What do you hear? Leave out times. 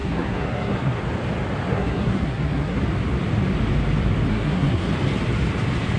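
Car driving through standing floodwater, heard from inside the cabin: a steady rushing hiss of tyres churning and spraying water.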